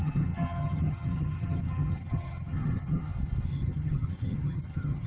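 A cricket chirping steadily, about two and a half short high-pitched chirps a second, over a low background rumble.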